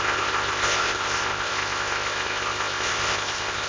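Tractor-style engine running steadily at an idle-like pace, with a fast low chugging and a steady whine above it; it swells slightly twice.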